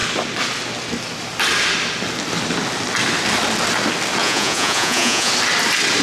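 Hockey play on the rink: a rushing hiss of skates and play that rises suddenly about one and a half seconds in, with a few knocks of sticks and puck.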